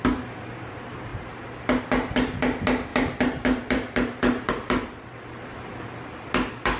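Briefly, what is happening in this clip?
Small hammer tapping a metal point into the thick shell of an ostrich egg to chip a hole.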